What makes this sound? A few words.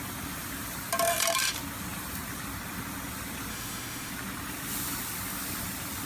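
grill sizzle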